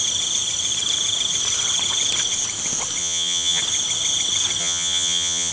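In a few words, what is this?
crickets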